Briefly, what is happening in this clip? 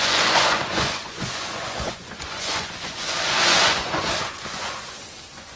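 Sponge soaked in floor-cleaner solution being squeezed.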